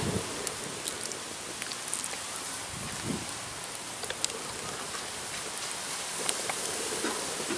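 Hot oil sizzling steadily in an aluminium pot around whole tomatoes, with a few faint pops and ticks scattered through it.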